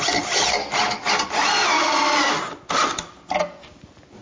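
Cordless drill/driver driving a pocket-hole screw through the plywood cabinet carcass into the face frame: a few short stop-start bursts, then a steady run of about a second that stops abruptly, followed by two brief bursts.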